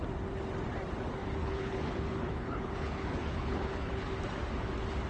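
A river boat's engine running steadily: a low rumble with one steady hum above it, under an even wash of water and wind noise.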